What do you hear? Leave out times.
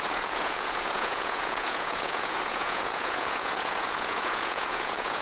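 Steady rain falling on pine trees, an even hiss of many drops.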